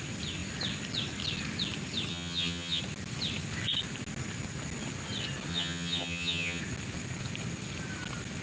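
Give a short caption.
Outdoor rural ambience: small birds chirping in quick runs of short, high, falling notes over a steady low rumble.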